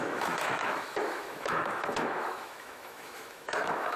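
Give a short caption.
Knocks and clatter of a drain inspection camera's cable reel and gear being handled beside an aluminium equipment case.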